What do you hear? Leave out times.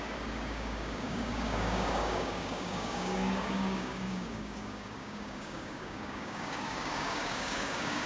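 Road traffic passing by.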